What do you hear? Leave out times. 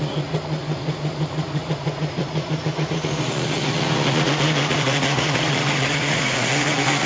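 International Harvester pulling tractor's turbocharged diesel engine under full load on a pull.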